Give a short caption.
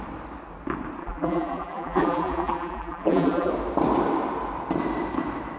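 Tennis ball being hit with rackets and bouncing during a rally on an indoor court.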